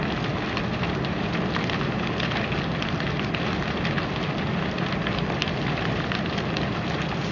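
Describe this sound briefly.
A large wooden temple structure, about ten stories tall, burning fully engulfed. The flames make a steady rushing noise, with frequent sharp crackles and pops from the burning timber.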